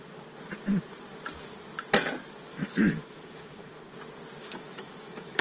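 Honeybees buzzing around an open hive, with single bees passing close in short buzzes that bend in pitch. Two sharp knocks cut through, the louder one about two seconds in and another near the end.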